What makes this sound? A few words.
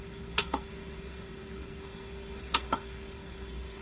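button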